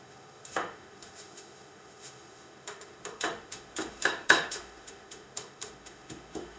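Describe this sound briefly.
Two steel scrapers chopping apple pieces into the cream base on the steel cold plate of a rolled-ice-cream machine: irregular metal-on-metal clacks and scrapes.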